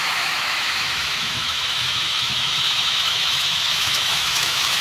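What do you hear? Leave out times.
H0-scale model freight train, hauled by an SU46 diesel locomotive model, running on the layout track: a steady rattling hiss of small wheels on rail with the locomotive's motor.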